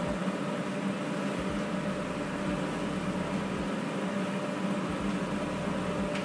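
JIB DC2000 dust collector running steadily with no load: its 0.75 kW motor and metal impeller give a quite quiet, even whir with a steady hum. A click comes near the end.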